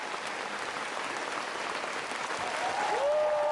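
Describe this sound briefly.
Theatre audience applauding with dense, steady clapping.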